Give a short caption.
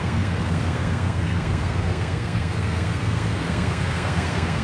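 Steady wind rumbling on the microphone in gusts, with small lake waves washing on the shore underneath.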